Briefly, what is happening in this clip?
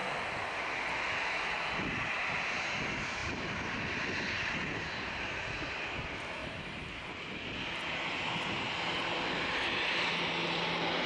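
Boeing 747-400's four turbofan engines running as the jet comes over on short final, with a steady jet noise.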